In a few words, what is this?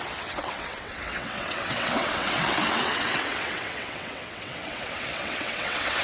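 waves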